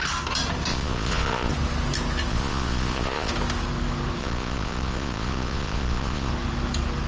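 A few light clicks and taps as an oil pressure gauge line fitting is handled and threaded by hand into the engine block, over a steady machine hum.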